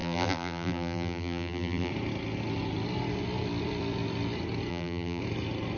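A small engine drones steadily. About half a second in, a short sharp crack and thud, followed by a smaller one, as the sawn-through crown of a large tree breaks away and falls to the ground.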